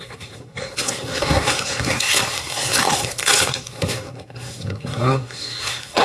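A cardboard trading-card box is opened and foil card packs are handled, giving scattered rustling, scraping and crinkling. A sharp knock near the end is the loudest sound.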